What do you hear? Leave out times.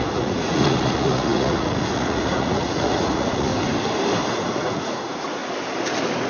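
Ocean surf washing onto the beach: a steady rush of small waves, with some wind on the microphone.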